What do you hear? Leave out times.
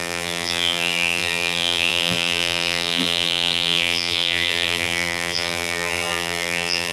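Songbirds singing.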